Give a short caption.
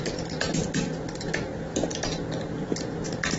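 Computer keyboard typing: faint, irregularly spaced keystrokes.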